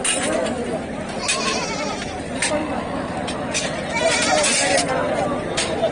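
Sheep bleating amid the steady talk of a crowd of men, loudest about four to five seconds in.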